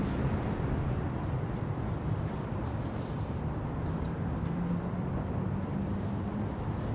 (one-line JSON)
{"title": "Narbonne (Central bus station), Narbonne, France - It happens when a train passes", "date": "2021-12-24 10:05:00", "description": "train, city noise in the background\nCaptation Zoom H4N", "latitude": "43.19", "longitude": "3.00", "altitude": "14", "timezone": "Europe/Paris"}